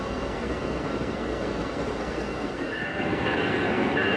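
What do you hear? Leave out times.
A passenger train passing.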